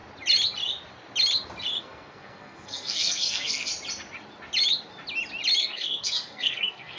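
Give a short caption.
Budgerigars chirping: runs of short, high chirps repeated in quick clusters with brief pauses between them, a parakeet's calling to a rival.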